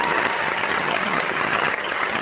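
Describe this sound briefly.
Audience applauding steadily in a hall.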